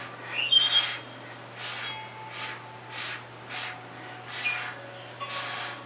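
Birds chirping, with short whistled notes and a quick rising chirp about a second in, over a series of short airy hisses that come every half second to a second.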